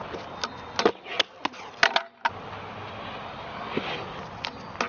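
Stunt scooter on concrete: sharp clacks and knocks as the deck and wheels strike the ground, then the steady rolling noise of its small hard wheels over the concrete, with a few more clacks near the end.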